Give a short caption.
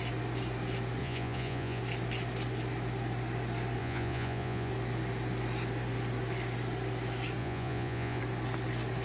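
Putty knife scraping and clicking against ceramic floor tile while grout is pressed into a missing grout joint and the excess scraped off: runs of short scrapes and clicks with a few longer strokes. Under it runs a steady machine hum.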